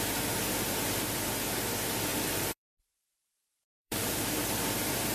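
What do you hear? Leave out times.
Steady hiss with a low electrical hum from the auditorium's sound system during a mic check.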